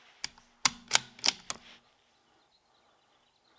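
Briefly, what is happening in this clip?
A single shot from a CZ 457 .22LR bolt-action rifle, with a short ringing tail.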